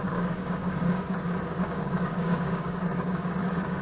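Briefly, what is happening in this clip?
Class 742 diesel-electric locomotive's six-cylinder ČKD diesel engine running steadily as the locomotive rolls along the track, with a strong low hum throughout, heard close beside the engine hood.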